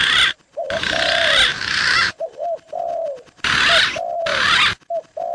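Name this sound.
dove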